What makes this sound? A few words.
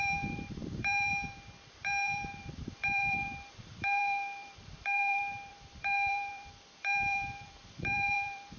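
crossing bell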